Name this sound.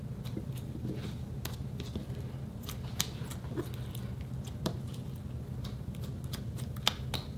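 slime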